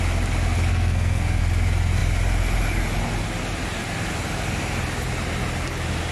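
Road traffic on a waterlogged street: a car engine hum, strong for the first three seconds or so and then fading, over a steady hiss of tyres running through standing water.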